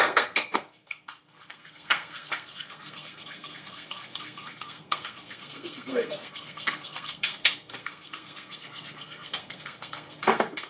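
Dishes and utensils clattering in a kitchen sink being washed, with a steady hiss of running tap water. A burst of clatter comes about half a second in, scattered knocks follow, and another cluster of clatters comes near the end.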